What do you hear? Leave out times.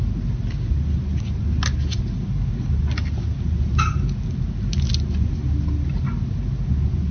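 Paper cover being folded and pressed over binder's board by hand.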